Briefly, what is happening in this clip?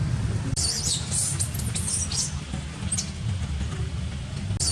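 Baby macaque squeaking over and over in short high-pitched cries.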